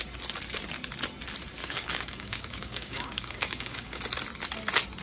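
Thin frosted plastic wrapping crinkling and crackling as fingers peel and fold it back, with many small sharp crackles.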